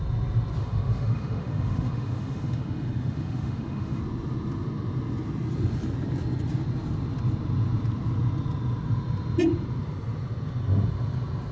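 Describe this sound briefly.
Car cabin noise while driving slowly.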